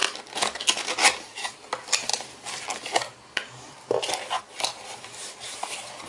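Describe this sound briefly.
Cardboard box being opened by hand: flaps pulled open and a folded cardboard insert unfolded, with irregular scrapes, rubs and sharp clicks throughout.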